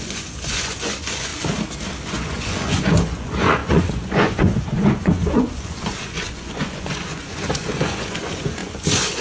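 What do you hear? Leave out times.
A foam-soaked kitchen sponge being squeezed and kneaded by hand in thick dish-soap suds. It makes wet squelches and the crackle of bursting bubbles in irregular bursts.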